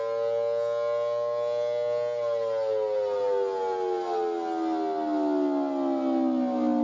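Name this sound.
siren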